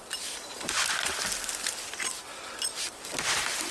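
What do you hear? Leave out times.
An axe chopping into a felled birch trunk, notching it to bucksplit the log.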